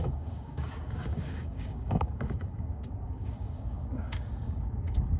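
A few light metal clicks and taps of a socket and ratchet being fitted on an oil drain plug to snug it up, over a low rumble that stops near the end.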